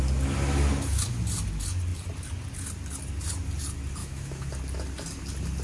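A puppy chewing and crunching raw apple pieces from a steel bowl: faint, irregular crunches and clicks over a low steady hum.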